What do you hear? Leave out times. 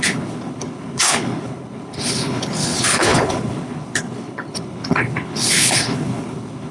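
Stiff construction-paper pages of a handmade picture book being turned by hand. About four papery swishes, with several sharp taps as the pages land.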